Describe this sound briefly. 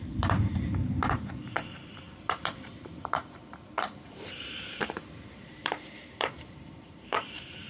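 Silicone pop-it fidget toy being pressed.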